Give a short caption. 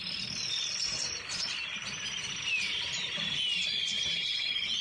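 Domestic canary singing.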